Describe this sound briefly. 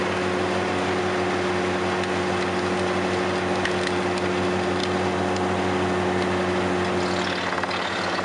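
Tractor-powered wood chipper running steadily as scrub branches are fed into it by a crane grapple.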